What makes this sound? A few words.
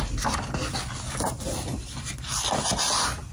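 book page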